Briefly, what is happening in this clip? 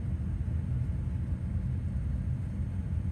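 Cabin noise of a Boeing 787-8 airliner taxiing: a steady low rumble from the engines and the rolling airframe, with a few faint steady tones above it.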